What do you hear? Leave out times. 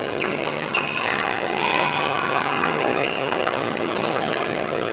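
Table tennis balls clicking off tables and bats, over a background of people's voices, with a few short high squeaks.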